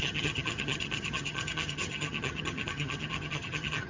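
Scratch-off lottery ticket being scraped, its coating rubbed away in rapid, even back-and-forth strokes that stop suddenly about four seconds in.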